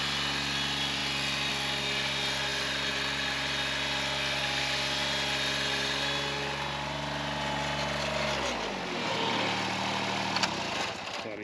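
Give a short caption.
Diesel engine of a Toro Greensmaster 3250-D ride-on greens mower running at a steady speed.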